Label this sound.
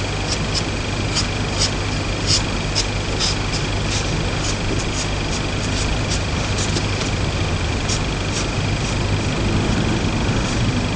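marker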